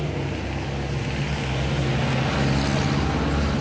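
A motor vehicle's engine running low and steady as it passes close by on the road, growing louder to a peak about three seconds in.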